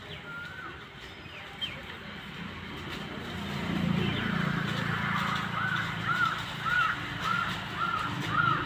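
A bird calling over and over, short rising-and-falling notes about two a second, starting a little past the middle. A low steady hum comes up beneath it about three and a half seconds in.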